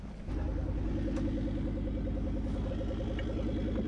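Off-road 4x4's engine revving up about half a second in and holding at steady revs as the vehicle works its way down a steep bank.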